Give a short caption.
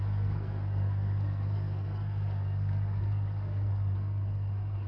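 Outboard motor of a small aluminium boat running at a steady low drone, slowly fading as the boat moves away.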